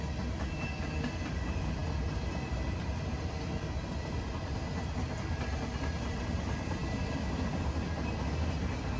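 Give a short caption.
Freight train of steel coal hopper cars rolling past: a loud, steady rumble and clatter of wheels on rail, with faint steady high tones over it.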